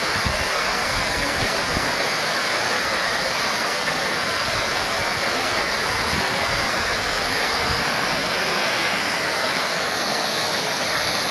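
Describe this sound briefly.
Fast mountain river rushing over rocks and boulders in whitewater rapids, a steady, loud roar of water.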